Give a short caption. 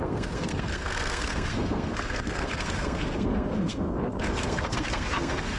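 Mountain bike running down a dirt freeride trail: tyre roar and the bike's rattling, with wind buffeting the microphone.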